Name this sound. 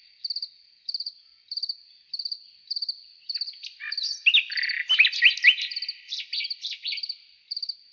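birds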